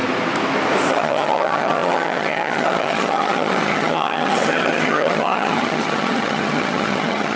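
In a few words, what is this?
voice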